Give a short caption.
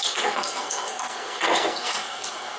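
Kitchen mixer tap running into a clear pot holding an orchid in the sink, water splashing through the plant and pot, with a few sharp knocks along the way.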